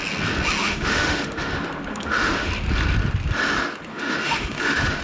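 Daiwa Saltiga Expedition spinning reel being cranked under load during a fight with a big tuna, a rhythmic whirr with each turn of the handle, about one and a half turns a second, over low wind and sea rumble.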